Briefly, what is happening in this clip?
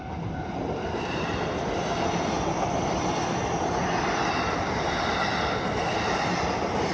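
Two JR Saikyo Line E233-series electric commuter trains passing close by at a level crossing: a continuous loud rumble and clatter of wheels on rail.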